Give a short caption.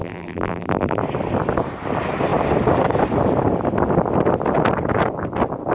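Wind buffeting the microphone, a loud, gusty rush that swells and dips unevenly.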